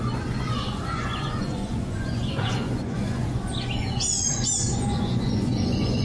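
Small birds chirping, with a short run of bright, high, falling chirps about four seconds in, over a steady low background hum.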